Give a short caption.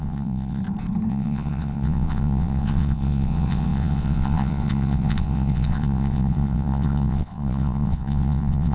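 Wind buffeting and rolling rumble on a bike-mounted GoPro as a mountain bike rides over paved streets, with a few sharp knocks from bumps in the road in the first part.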